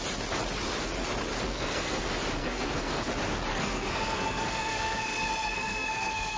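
Freight train rolling past close by: a loud, even rush of wheel and rail noise as the diesel locomotive and freight boxcars go by. A steady high-pitched tone joins it about three and a half seconds in.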